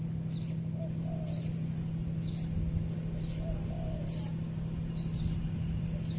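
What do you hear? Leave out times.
Birds calling.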